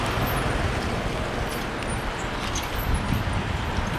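Steady road-vehicle noise, with a few clicks in the middle.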